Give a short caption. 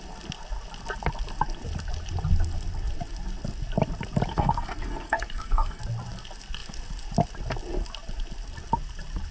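Underwater sound.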